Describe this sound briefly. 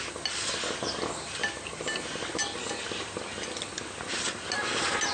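Chopsticks clicking and scraping against a ceramic bowl as fried rice is shovelled from it and eaten.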